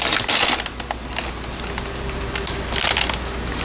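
A few brief crinkles and rustles of plastic packaging as a microfiber cloth is handled out of its pack: a louder crinkle about half a second in and a few short ones near the three-second mark, with quiet between.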